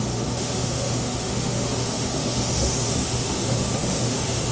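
Beef roast sizzling in hot oil in a cast-iron skillet as it sears: a steady hiss with a low hum underneath.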